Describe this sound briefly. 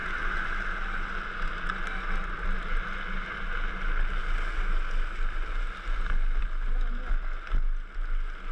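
Drift trike's hard plastic rear wheels rolling and sliding on asphalt in a steady scraping hiss, with wind buffeting the microphone as the trike runs downhill.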